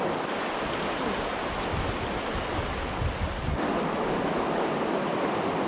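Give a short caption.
Fast, shallow rocky stream rushing steadily over stones close to the microphone.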